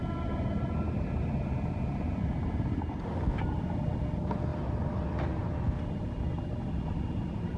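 Steady low outdoor rumble, with a few faint sharp clicks in the second half.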